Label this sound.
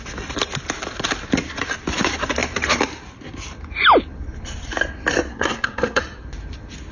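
plastic wrap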